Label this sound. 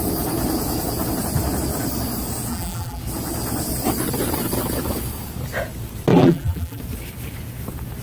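torch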